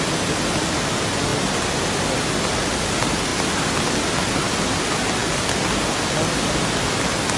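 Steady, even rush of water from a multi-tiered rocky waterfall in spate, swollen with muddy brown floodwater.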